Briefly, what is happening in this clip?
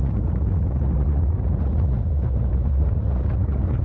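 Airwolf powered parachute's engine and propeller running steadily in flight.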